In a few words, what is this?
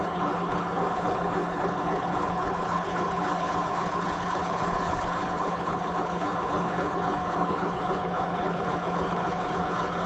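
milling machine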